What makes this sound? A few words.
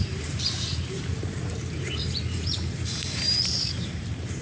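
bird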